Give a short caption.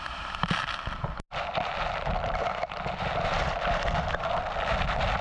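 Steady rush of heavy monsoon rain and flowing water, with a crackling patter.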